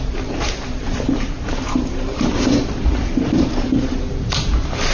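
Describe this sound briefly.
Close-up chewing of a mouthful of rice, pork and raw cabbage.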